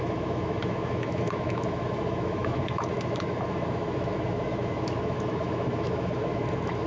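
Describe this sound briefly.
A pot of thick bean chili being stirred with a spoon in a slow cooker's crock: wet squishing and sloshing, with a few sharp clicks as the spoon knocks the side of the pot. A steady low hum runs underneath.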